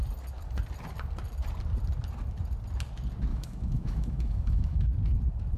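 Horse's hoofbeats, a continuous run of dull low thuds, with a few faint sharp clicks over them.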